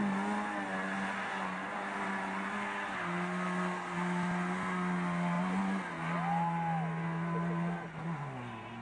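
Trabant rally car engine running hard at high revs, its pitch holding steady in stretches and stepping down and back up a few times. Near the end the pitch drops and the sound fades as the car drives away.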